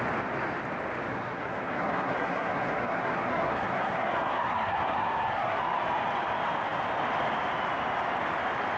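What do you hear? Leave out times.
Large football stadium crowd cheering and applauding the players.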